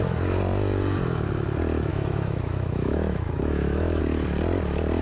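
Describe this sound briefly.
Dirt bike engine revving up and down over and over while riding.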